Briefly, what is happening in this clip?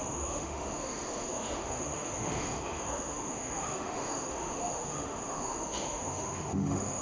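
Insects chirring steadily in a high, even trill, with a faint low hiss of room noise beneath.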